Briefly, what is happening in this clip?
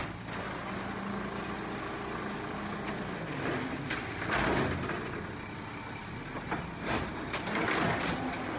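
Garbage truck working, its engine running beneath repeated bangs and clanks.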